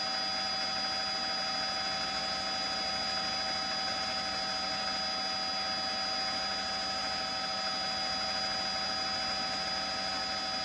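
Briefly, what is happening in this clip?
Steady drone of a helicopter in flight, heard from on board: an even hiss with several fixed whining tones, unchanging throughout.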